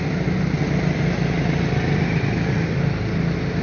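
A steady, low engine drone, like a motor vehicle running.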